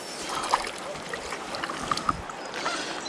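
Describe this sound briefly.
Steady rush of flowing river water, with a few light clicks and ticks scattered over it.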